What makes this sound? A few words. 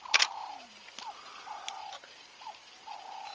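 camera shutter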